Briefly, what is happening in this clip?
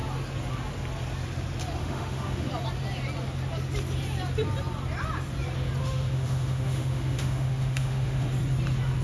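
Street ambience.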